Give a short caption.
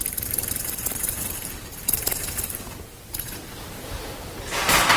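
Hair-cutting scissors snipping rapidly into damp hair, held point-down to point-cut the side of the fringe.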